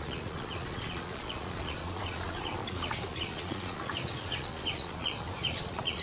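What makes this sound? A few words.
insects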